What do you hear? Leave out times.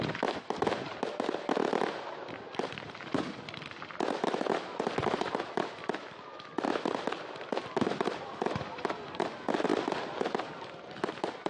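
Fireworks display: rapid volleys of bangs and crackling from aerial shells launching and bursting, coming in several dense waves with short lulls between them.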